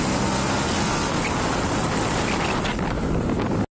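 A motor vehicle running close by: a steady low engine drone under loud rushing road noise, which cuts off suddenly near the end.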